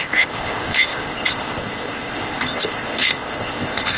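Metal spoon clinking against a small camping cook pot while noodles are stirred: about eight short, ringing clinks at uneven intervals, over a steady hiss.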